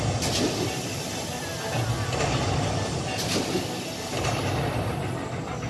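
Show soundtrack over the theatre's sound system for a staged meteor shower and forest fire: a loud, continuous low rumble with two sharp rushing hits, about half a second and three seconds in.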